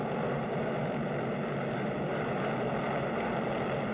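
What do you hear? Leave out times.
Racing stock cars' V8 engines running at full speed on the track.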